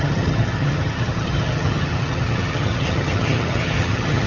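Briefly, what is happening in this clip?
Small four-stroke 110cc pit bike engines revving up and down as riders race around a dirt motocross track.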